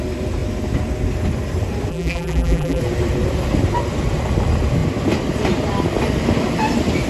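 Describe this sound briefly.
Electric train's motors whining up in pitch as it gathers speed.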